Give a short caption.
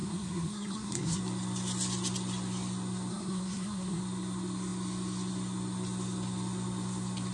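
Steady low electrical hum of an industrial sewing machine's motor running at idle.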